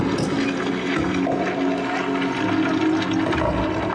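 Soundtrack of a 3D projection-mapping show played over loudspeakers: sound-design effects, a steady rushing noise over several held tones, with scattered clicks.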